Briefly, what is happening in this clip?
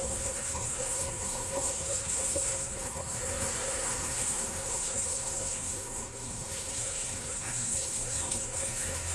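Handheld shower running onto a tiled floor and a small dog's paws as they are rinsed: a steady hiss of spraying water.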